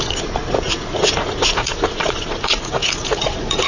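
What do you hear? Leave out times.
Chopsticks clicking and scraping against a bowl as rice is shovelled into the mouth, with chewing between, many short clicks throughout.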